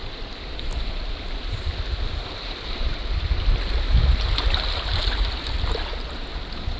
椰油村, Koto island - In a small pier
In a small pier, Sound tide, Chicken sounds, Birds singing, Small tribes
Taitung County, Lanyu Township, 28 October 2014